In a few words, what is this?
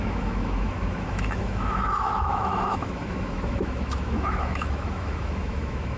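sipping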